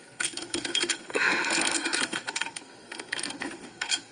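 Small metallic clicks and rattles of a steel pipe clamp being handled and fitted around a metal IV pole, with a short scraping rustle about one and a half seconds in.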